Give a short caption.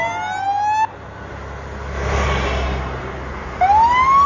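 Emergency sirens on a fire engine and police convoy.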